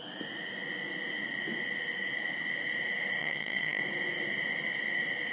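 Frogs calling in the distance: a steady high-pitched trill, joined just after the start by a second, slightly lower continuous trill that holds steady until the end.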